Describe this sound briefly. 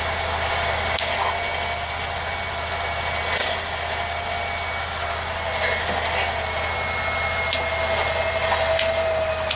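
A Can-Am Defender HD10 UTV's engine runs steadily under load while a fallen tree is dragged off the trail, with sharp cracks and snaps of wood several times as the tree gives way.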